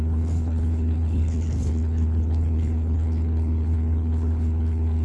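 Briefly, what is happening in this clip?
Bombardier Dash 8-300 turboprop engines and propellers running at high power during the takeoff roll, a loud, steady deep drone heard inside the cabin right beside the engine.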